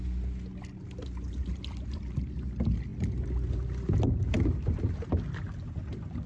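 Small boat's outboard motor running slowly with a steady low hum. A cluster of knocks and clatter comes about three to five seconds in.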